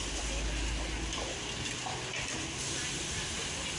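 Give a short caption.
Satay skewers sizzling over a charcoal grill, with a steady hiss and scattered sharp clicks.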